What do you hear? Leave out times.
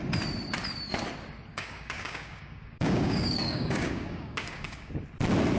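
Fireworks going off on open ground: three loud blasts, each fading slowly, with sharper cracks in between and several short falling whistles.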